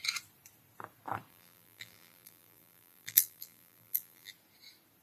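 A few faint, irregular clicks and taps from the small metal and plastic parts of a partly disassembled Maxace Neptune out-the-front knife as it is handled during reassembly.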